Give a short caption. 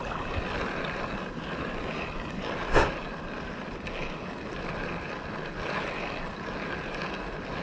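River water running steadily, a continuous rushing.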